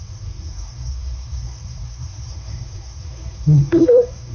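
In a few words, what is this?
smartphone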